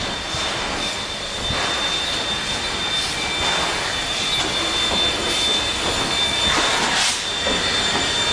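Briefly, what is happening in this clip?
A mixed train of wooden carriages and wagons rolling past behind NZR Ab-class steam locomotive 608, with a steady high-pitched squeal and the hiss of steam as the locomotive works.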